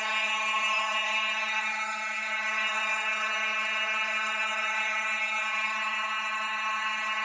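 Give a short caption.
Mechanical fire alarm horns buzzing continuously and loudly, triggered by a pulled pull station. The note is a steady, unbroken buzz with no temporal pattern, because no sync module is fitted.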